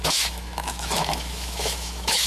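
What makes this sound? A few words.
shovel scraping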